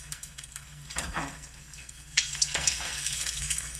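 Eggs frying in hot oil in a nonstick pan, a fine crackling sizzle that turns suddenly louder and busier a little over halfway in.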